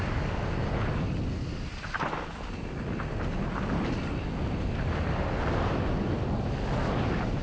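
Wind buffeting the helmet-mounted microphone and tyres rolling over a dirt trail on a fast mountain-bike descent, with a river's rush underneath. The noise drops briefly about two seconds in.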